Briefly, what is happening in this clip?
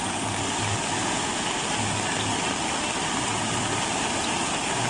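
Steady rushing wash of brown floodwater flowing across a road, with a faint low hum coming and going underneath.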